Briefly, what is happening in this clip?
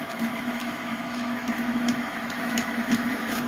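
An HO scale model locomotive runs with a steady hum while it shoves a string of model boxcars.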